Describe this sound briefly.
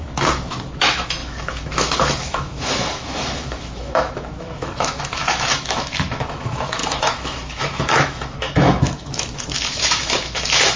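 Hands opening a trading-card box: cardboard and packaging rustling, with scattered sharp knocks and clicks as the box and the case inside it are handled on a glass counter.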